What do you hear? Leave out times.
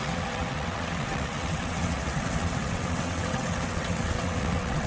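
John Deere combine harvesting corn: its engine and threshing machinery run steadily as the corn head takes in the standing stalks.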